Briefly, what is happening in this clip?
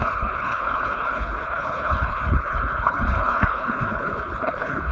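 Muffled underwater sound picked up by a submerged camera: a steady water hiss with gurgling and irregular low thumps.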